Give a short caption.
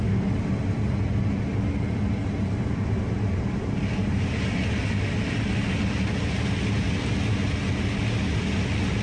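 Heavy harvest machinery running steadily: a deep engine hum under a broad rushing hiss.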